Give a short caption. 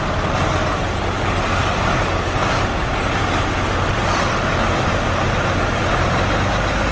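Mack six-cylinder diesel engine of a 1972 Mack R685 semi truck running steadily, with a few brief hisses on top.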